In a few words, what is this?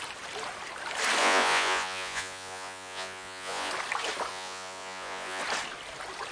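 sea waves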